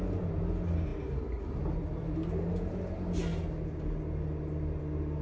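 2007 New Flyer C40LFR bus's Cummins C-Gas Plus natural-gas inline-six with Allison B400R6 transmission running, heard from the rear of the passenger cabin, its pitch shifting a little. Two short hisses come about three seconds in and at the very end.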